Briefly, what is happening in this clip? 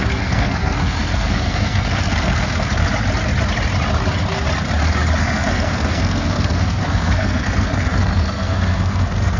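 Boat engines idling: a steady low rumble that holds level throughout, with faint voices in the background.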